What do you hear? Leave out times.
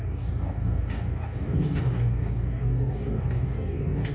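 A steady low rumble.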